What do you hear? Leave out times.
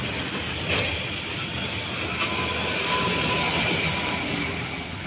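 Light diesel trucks driving past one after another on a rough road, their engines running.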